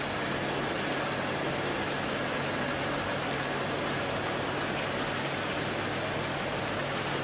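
Bubbler jet fountain: a column of water gushing up and splashing steadily into its pool, with a steady low hum underneath.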